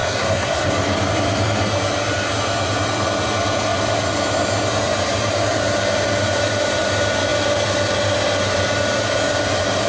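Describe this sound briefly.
Handheld heat gun blowing steadily, a constant rushing whir with a steady motor whine, as it fuses a layer of encaustic beeswax to round off its edges.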